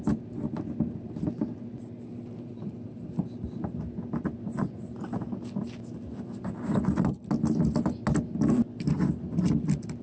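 Scattered clicks, taps and rustles of small plastic toy figurines being handled and set down, busier and louder in the second half, over a low steady hum.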